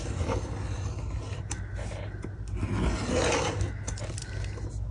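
Craft knife drawn down a steel ruler, slicing through thick envelope and paper layers: a rasping, scraping cut with small clicks, loudest about three seconds in.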